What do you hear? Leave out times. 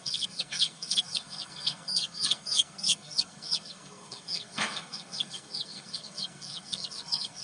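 Chicken chicks peeping.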